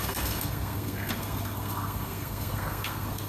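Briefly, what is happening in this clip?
A few sharp metal clicks and ticks as the blister guide on a blister opening machine is set by hand, over a steady low hum.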